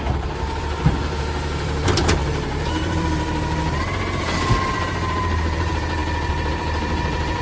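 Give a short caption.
Side-loading refuse truck idling.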